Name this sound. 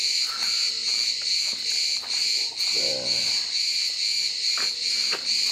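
insects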